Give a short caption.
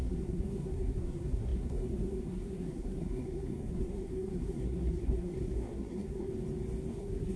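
Cabin noise of an Airbus A320neo taxiing, heard from a window seat: its Pratt & Whitney PW1127G geared turbofans running at taxi power, a steady drone with a constant hum over a low rumble.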